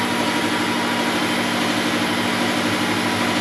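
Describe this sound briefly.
A few light clicks of hands working at the lathe chuck.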